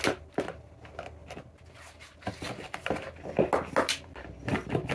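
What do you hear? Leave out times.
Quick clicks, taps and light rustling of a plastic dish-soap pump dispenser and a sponge being handled and set in place, played sped up.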